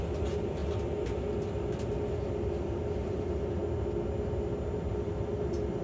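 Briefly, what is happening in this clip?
Steady hum of a stopped Kintetsu Urban Liner Plus express train's onboard equipment, heard from inside the car.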